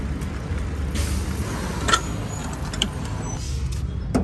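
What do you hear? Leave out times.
Motor vehicle running, a steady low rumble.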